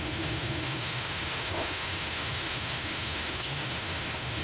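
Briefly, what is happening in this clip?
Choy sum and garlic stir-frying in hot oil in a wok: a steady sizzle with a metal spatula scraping and clicking against the pan.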